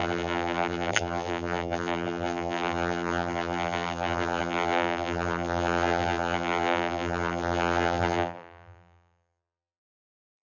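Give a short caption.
A drum corps brass ensemble with mellophones holding sustained long tones together in an intervallic warm-up. The chord changes pitch a couple of times.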